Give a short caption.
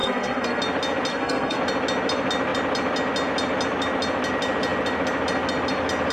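Two EMD diesel locomotives, a GP38-2W leading and an SD70M-2 behind, hauling a short freight train at track speed and approaching. The engine sound and rail noise grow steadily louder.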